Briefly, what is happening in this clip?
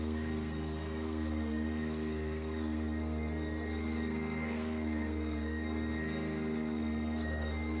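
Eureka Sanitaire upright vacuum cleaner running steadily as it is pushed over carpet: a steady motor hum with a thin high whine above it.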